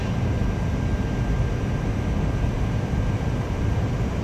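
Panasonic inverter microwave oven running: a steady low hum from its fan and turntable motor with a thin steady high whine on top. It is running normally after its inverter board's IGBT and fuse were replaced, the fuse holding.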